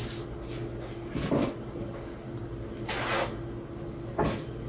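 Two knocks, the first and loudest about one and a half seconds in and a softer one near the end, with a short rustle between them, over a steady low hum.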